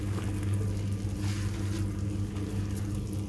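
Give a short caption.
Chicken breast and champignon mushroom strips sizzling gently in a frying pan, with faint crackles over a steady low hum.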